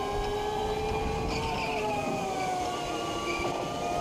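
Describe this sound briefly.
Indoor racing go-kart heard from the driver's seat: the motor's whine glides up and down with speed through corners and straights, over a steady rumble of tyres and chassis on the concrete.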